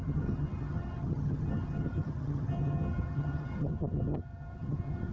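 Train horn sounding three blasts, a long one, a short one, then a longer one, over a low rumble.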